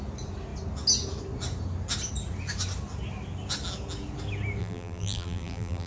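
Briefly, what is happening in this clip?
Birds calling.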